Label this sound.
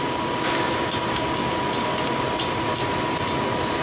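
ratchet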